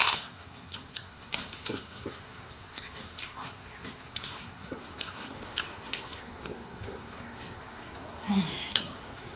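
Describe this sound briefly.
Eating sounds: two people chewing and biting into sauced chicken wings and celery sticks. Many small wet mouth clicks, with a few louder crunches scattered through.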